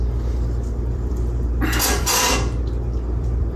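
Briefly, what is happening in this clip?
Fork clinking and scraping against a stainless steel pan and a ceramic plate while pasta is served.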